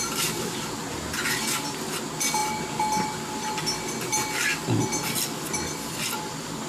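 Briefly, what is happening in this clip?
Steel bricklaying trowel scraping and clinking against bricks and mortar: a run of short, irregular scrapes and taps.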